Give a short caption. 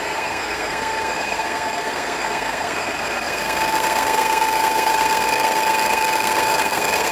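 Class 57 diesel locomotive's turbocharged EMD two-stroke engine running with a steady whine as it draws slowly closer, growing louder throughout.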